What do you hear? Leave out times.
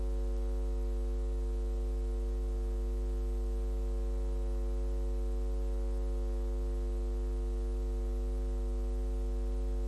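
Steady electrical mains hum: a low drone with a stack of higher overtones, unchanging, with nothing else on the track.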